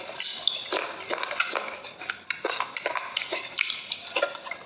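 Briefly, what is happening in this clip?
A spoon stirring and scooping dry crushed clay crumbles in a glass bowl: a dense run of gritty scrapes, clicks and clinks, with crunchy bites of clay mixed in.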